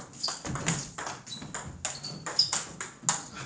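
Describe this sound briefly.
Table tennis rally.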